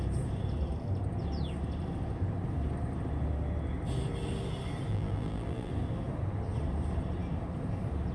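Steady engine and tyre rumble of a vehicle driving at speed, with a brief higher hiss about three and a half seconds in.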